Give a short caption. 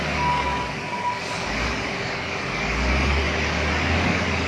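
Ensign YX657 wheel loader's Cummins diesel engine running and working, its note rising and falling as the loader drives and loads.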